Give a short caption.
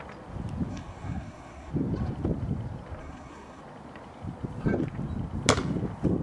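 Wind buffeting the microphone in gusts, with three sharp knocks.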